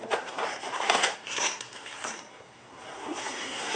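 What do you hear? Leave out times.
Unboxing handling noise: a cardboard box opened and a foam-packed metal handguard rail and plastic-bagged parts lifted out, giving irregular rustling, scraping and light knocks.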